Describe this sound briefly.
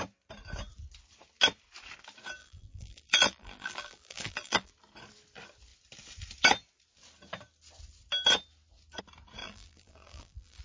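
A small hand pick striking the rock of a cave overhang: a series of irregular sharp metal-on-stone clinks, some with a short ring.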